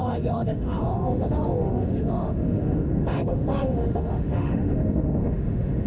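Wind from a paraglider's flight buffeting the camera microphone, a loud, steady low rumble. A voice calls out over it several times in the first five seconds.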